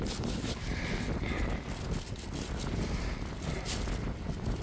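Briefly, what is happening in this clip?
Wind buffeting the microphone.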